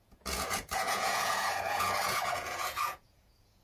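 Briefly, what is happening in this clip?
A knife scoring a perspex sheet along a metal straightedge: two long scraping strokes.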